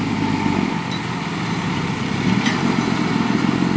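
Loaded six-wheel dump truck driving slowly over loose dirt, its engine running steadily.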